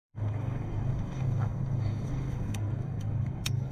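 A boat's electric trolling motor running with a steady low hum, over water and wind noise, with a couple of sharp clicks near the end.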